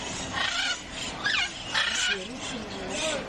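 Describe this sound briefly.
Cats meowing, about ten separate meows. The first four are long and drawn out.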